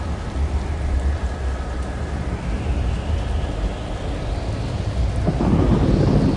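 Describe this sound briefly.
Thunderstorm: steady rain falling over a low rolling rumble of thunder.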